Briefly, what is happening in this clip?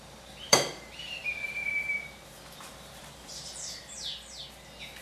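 Small birds chirping, with short runs of quick repeated high notes scattered throughout. A few sharp knocks cut in.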